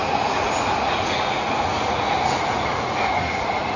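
Running noise inside a moving Purple Line metro train car: a steady rumble with a faint high whine. Two brief light rattles come about a second in and again midway.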